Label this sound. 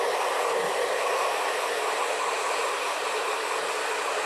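hair dryer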